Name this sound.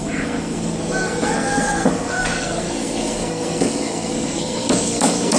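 rooster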